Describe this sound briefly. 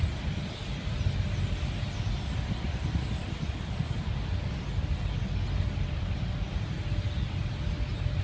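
Steady low rumble of a vehicle.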